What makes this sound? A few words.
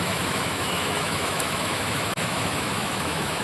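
floodwater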